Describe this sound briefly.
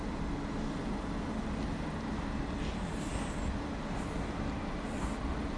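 Steady low hum and rumble of electric trains standing at a station platform.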